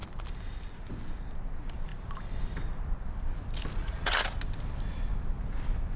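Wind rumbling on the microphone, with a few faint clicks and one short crunch about four seconds in.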